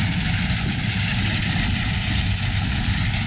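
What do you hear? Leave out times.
John Deere S670 combine harvesting corn.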